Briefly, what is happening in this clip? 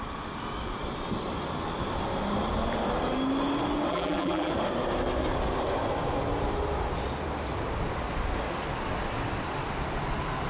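Tram at a stop beside street traffic.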